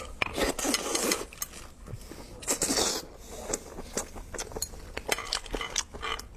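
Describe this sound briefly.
Close-miked eating of cooked langoustines: the tail meat bitten and chewed, with the shells crackling and clicking as they are handled.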